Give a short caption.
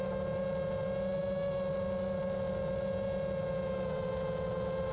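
FPV quadcopter's motors and propellers whining steadily over a low rushing noise.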